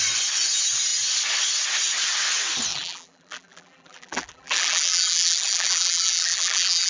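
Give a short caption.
Angle grinder with an abrasive disc grinding into square steel tubing, a harsh, steady hiss.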